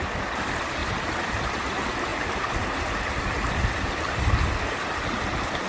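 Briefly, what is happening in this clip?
Mountain stream spilling down a small tiered slab waterfall over rock into a pool: a steady, even rush of running water.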